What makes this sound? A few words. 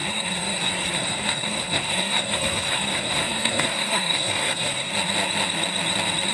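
quadcopter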